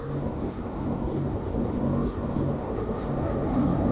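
Steady low engine hum from a miniature park railway locomotive running out of sight, with a slightly higher note joining near the end. Faint high bird chirps come and go over it.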